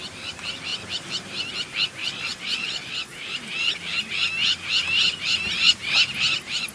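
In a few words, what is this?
animal call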